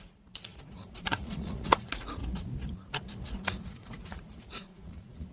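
Irregular clicks and taps of a computer keyboard and mouse, over a faint low hum.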